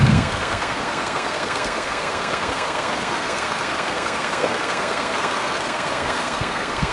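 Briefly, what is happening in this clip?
Steady rushing of a small, fast stream flowing past shelf ice.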